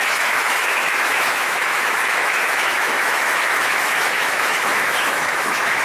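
Audience applauding, a dense, steady clapping that cuts off suddenly near the end.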